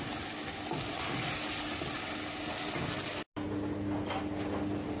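Onion paste frying in hot oil in a pot, sizzling steadily while a wooden spoon stirs and scrapes through it. The sizzle drops out briefly about three and a half seconds in and comes back softer.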